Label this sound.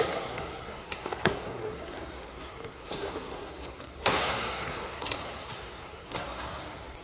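badminton racket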